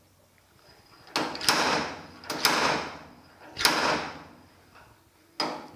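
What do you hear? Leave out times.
Slide hammer's sliding weight slammed against its stop, about seventeen sharp metal clanks in three runs with short pauses between, each ringing briefly through the cab's sheet metal. It is pulling the pushed-in mirror-mount area of a 1950 Chevy truck cab back up to flush.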